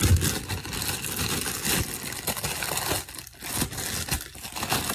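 Clear plastic bag crinkling and crackling as it is handled and worked open.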